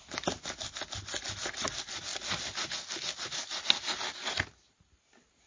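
BMW F30 exterior side mirror being shaken and pulled off the door: a rapid, irregular rattling and knocking of the mirror assembly against its mount, which stops suddenly about four seconds in.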